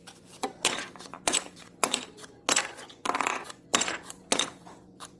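Wooden clothespins clicking and clattering against each other and the tabletop as they are handled: a quick, irregular series of sharp clicks.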